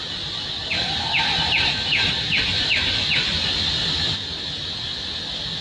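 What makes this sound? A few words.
animal calls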